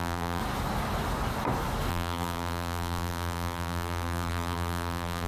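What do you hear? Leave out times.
A kitchen knife slicing raw pork tenderloin on a wooden cutting board.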